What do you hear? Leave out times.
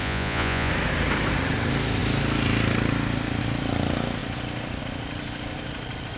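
Roadside traffic: motor vehicles passing on the road.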